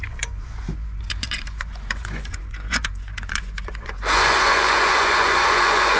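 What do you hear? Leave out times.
Light clicks and knocks of the injector cover and its bolts being handled and set in place.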